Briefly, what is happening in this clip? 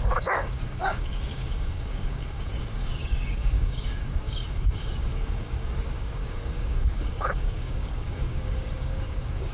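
A dog barking: about a dozen short single barks at uneven gaps.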